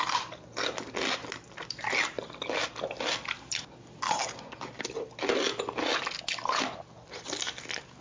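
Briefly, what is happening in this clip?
Close-miked eating: repeated crunchy bites and chewing of pickles and a cheese-covered sausage in a bun, in irregular crunches.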